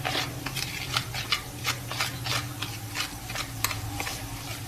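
Wire whisk stirring flour into wet cake batter in a bowl: faint, rhythmic scraping strokes, about three a second.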